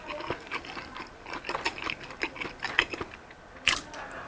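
Close-miked eating sounds: soft clicks and scrapes of a wooden spoon scooping pork sisig with egg, then a bite with wet mouth sounds near the end as the spoonful goes in.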